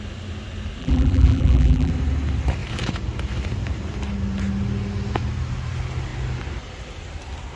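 Low vehicle rumble that starts suddenly about half a second in and is loudest for the next two seconds, then falls in pitch and fades out near the end.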